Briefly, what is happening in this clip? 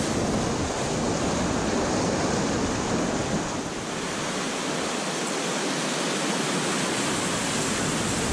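River rapids, whitewater rushing and churning around an open canoe, a steady loud wash of water noise.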